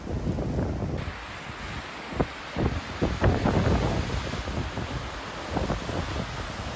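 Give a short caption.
Wind buffeting the microphone in uneven gusts.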